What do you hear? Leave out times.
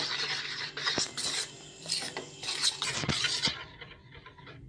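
Metal spoon stirring and scraping a thin flour-and-water batter in a steel bowl, clinking against the bowl's side.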